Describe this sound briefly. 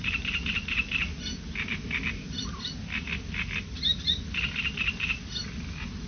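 Frogs calling from the reed bed in bouts of rapid pulsing croaks, several runs of calls with short breaks between them, over a steady low rumble.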